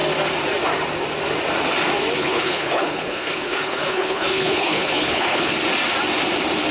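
Jet ski engine running steadily, driving a flyboard through its hose, with the rush and spray of the water jets.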